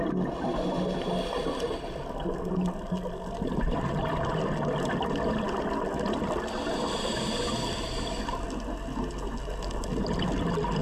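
Underwater scuba breathing through a regulator: bubbling rumbles of exhaled air alternate with spells of higher hiss, in slow cycles a few seconds apart, over steady underwater noise.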